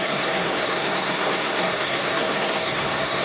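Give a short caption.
Thompson boring bar running under power, its tool tip making a dry cut down the cylinder bore of a Mitsubishi L200 engine block. A steady, loud machine drone with a constant high whine over it, unchanged throughout.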